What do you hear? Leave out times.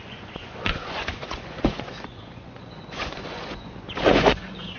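Irregular thumps, knocks and scuffs of a man climbing an ivy-covered stone wall and clambering in through a window.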